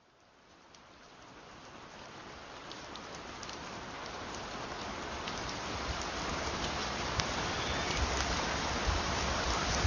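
Rain falling steadily, a hiss of noise dotted with the sharp ticks of single drops, fading in from silence and growing louder; a low rumble joins about six seconds in.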